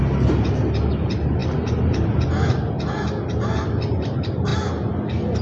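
A bird cawing a few short, harsh times in the background, over a steady low hum and a scatter of faint clicks.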